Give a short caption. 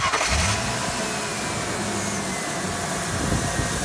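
Ford 6.8-litre Triton V10 gasoline engine idling with a steady low hum.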